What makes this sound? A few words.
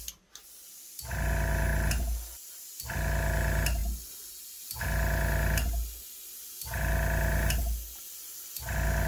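air compressor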